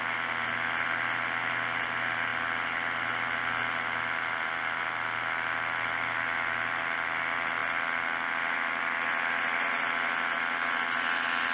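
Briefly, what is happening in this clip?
Tandem paramotor's engine and propeller running steadily in flight: a constant drone made of many evenly spaced tones.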